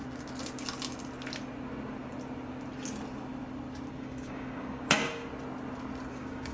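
An egg cracked one-handed against a mixing bowl: a few light taps, then one sharp crack about three-quarters of the way through, with a wet drip of egg into the bowl near the end. A steady low hum runs underneath.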